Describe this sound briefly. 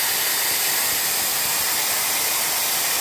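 Steady hiss of a robotic laser welding cell (4 kW Laserline diode laser on a KUKA robot) welding a steel tube.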